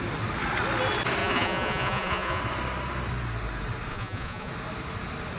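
Steady road traffic noise on a busy multi-lane road, with one vehicle's passing noise swelling a second or two in and then fading.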